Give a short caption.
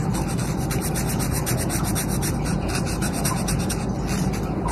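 A thick Sharpie permanent marker scribbling on paper in many quick, short strokes as it fills in a small area with black ink; faint.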